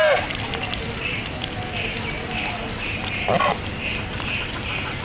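Domestic geese honking: a loud honk right at the start, another about three and a half seconds in, and a softer one near the end, with faint soft calls repeating about twice a second in between.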